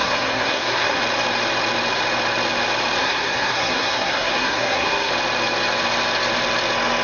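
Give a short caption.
Grizzly G4003G metal lathe running steadily, its motor and geared headstock humming with several steady tones, while a carbide insert tool takes a turning cut on rusty steel sucker rod.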